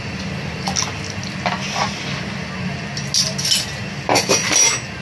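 Metal kitchenware clinking and clattering against a stainless steel cooking pot: a run of sharp clinks starting about three seconds in, loudest near the end, over a faint steady low hum.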